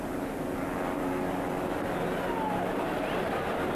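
Steady murmur of a football stadium crowd, with a few faint shouts rising out of it in the second half.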